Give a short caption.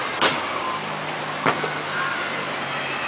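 A basketball knocking.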